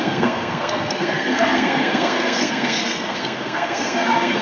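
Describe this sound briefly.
Czech Railways passenger coaches of a departing express rolling past at low speed, with wheel clicks over the rail joints and a continuous rolling rumble.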